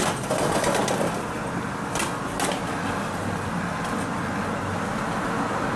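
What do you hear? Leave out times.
Wood pigeons' wing slaps in a territorial fight.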